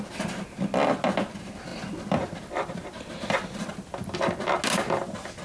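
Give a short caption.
A hand working inside an acoustic guitar's body through the soundhole, pressing a pickup unit onto the underside of the top with double-sided tape. It makes scattered scrapes, rubs and light knocks against the wood.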